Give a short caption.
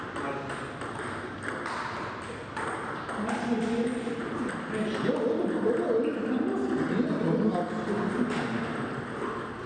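Table tennis balls being hit back and forth in rallies: quick, sharp clicks of the ball off rubber-faced paddles and bouncing on the table, with voices talking in the background.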